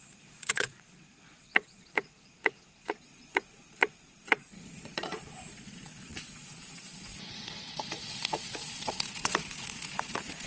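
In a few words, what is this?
frying food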